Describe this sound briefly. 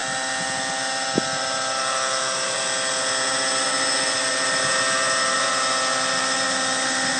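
Radio-controlled model helicopter's engine and rotors running at a steady pitch.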